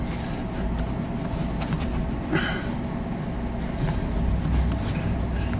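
Plush toy figures being moved by hand in a toy wrestling ring: faint rustles and small knocks over a steady low hum.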